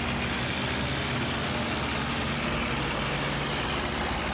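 Wooden fishing boat's engine running steadily at a low pitch, over the rush of churning, turbulent water.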